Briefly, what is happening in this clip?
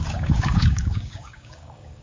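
Hands splashing and sloshing in shallow muddy water while groping along the bottom for fish, in three bouts.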